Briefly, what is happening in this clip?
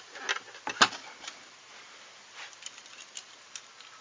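Hard plastic Playmobil pieces clicking and clacking as they are handled and fitted.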